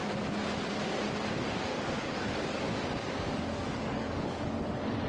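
Fishing boat running across open water: a steady rush of wind on the microphone and water along the hull, with the low, even drone of the boat's engine underneath.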